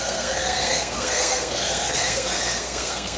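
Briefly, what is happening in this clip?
The electric motors of two 1/10-scale RC drift cars, an MST RMX and a Sakura D4, whining. The pitch keeps rising and falling as the throttle is worked through the drifts.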